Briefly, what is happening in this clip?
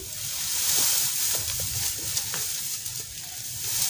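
Dry, rain-damaged mustard plants rustling and crackling as they are lifted and shaken by hand to thresh out the seed.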